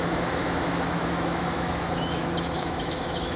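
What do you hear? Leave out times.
Two-car diesel multiple unit running away down the line, its steady engine drone slowly fading as it recedes. Birds chirp briefly a few times.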